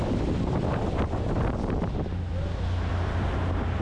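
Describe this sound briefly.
A rented motorboat under way on a lake, with heavy wind buffeting the microphone over a steady low rumble and water rushing past the hull.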